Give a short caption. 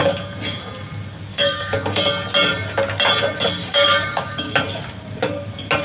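Cashews and almonds frying and sizzling in a steel pot, being browned to a golden colour. A spoon stirs them, clicking and scraping against the steel.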